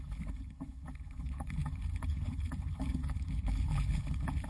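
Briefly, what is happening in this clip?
Low road rumble with frequent small rattles and knocks from a boat trailer being towed, heard close to its wheel.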